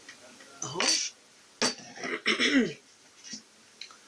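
A glass set down on a plastic tray with one sharp knock, about two seconds in, amid a few brief bits of a woman's voice.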